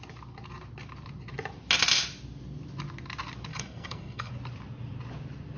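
Small metal clicks and clinks of screws, an Allen key and the clamp of a chainsaw adapter being handled and fitted onto an angle grinder, with one loud clatter about one and a half seconds in.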